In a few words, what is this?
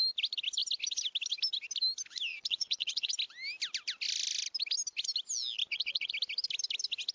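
goldfinch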